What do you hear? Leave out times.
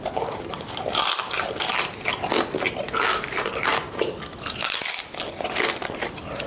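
A person biting and chewing crisp tortilla chips dipped in salsa: a dense, uneven run of sharp crunches.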